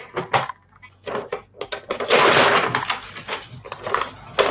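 Rustling and clicking handling noises close to the microphone, with two louder rustles, about two and a half seconds in and near the end.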